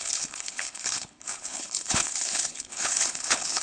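Crinkling of the DVD case's clear plastic wrapping as it is crumpled and handled, with a brief pause a little over a second in.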